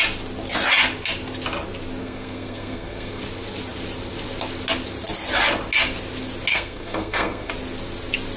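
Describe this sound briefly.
Metal spoon stirring and scraping against a steel kadai, roasting lentils on a gas stove, with irregular clinks and scrapes, some sharper, over a steady low hum.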